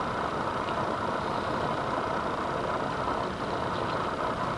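Steady background hum with no change, and a couple of faint small clicks over it.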